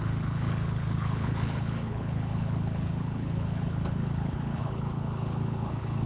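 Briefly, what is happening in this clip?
Wisconsin Robin gasoline engine of a Ryan LA28 walk-behind core aerator running steadily, driving the chains and coring tines.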